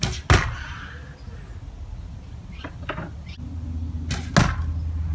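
Two shots from a 45 lb, 61-inch Indian recurve bow with cedar arrows, about four seconds apart. Each is a pair of sharp sounds: the string's release and, about a quarter second later, a louder smack as the arrow strikes a cardboard-box target.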